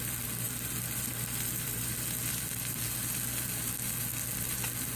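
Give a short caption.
Swordfish steak frying in oil in a cast-iron skillet: a steady sizzle, over a low steady hum.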